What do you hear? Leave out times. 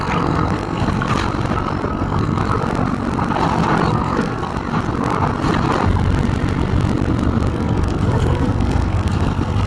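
Kobelco hydraulic excavator's diesel engine running steadily while its bucket tears into a brick house.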